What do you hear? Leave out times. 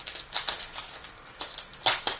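Foil trading-card pack wrapper being torn open and crinkled by hand, in irregular crackly rustles.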